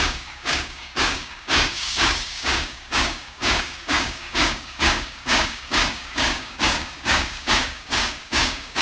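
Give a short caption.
Steam locomotive working past: a steady rush of steam and running noise.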